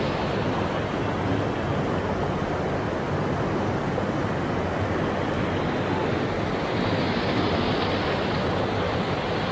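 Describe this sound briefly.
Floodwater rushing in a steady stream over a flooded road.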